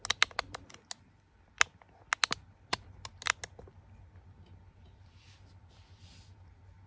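A quick irregular run of sharp clicks in the first four seconds, then two soft rasping brushes of a tabby kitten licking its fur.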